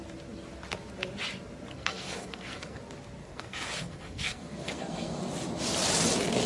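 Soft scuffs, light clicks and brief rustles of a person moving on a mat, with a longer soft hiss swelling near the end.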